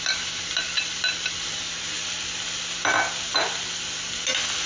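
Ghee sizzling with a steady hiss in a hot stainless steel frying pan as boiled chickpeas go in on top of onions and potatoes, with about six sharp clicks and knocks spread through it.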